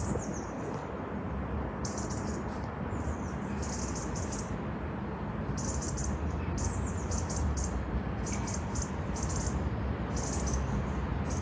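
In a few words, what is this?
chirping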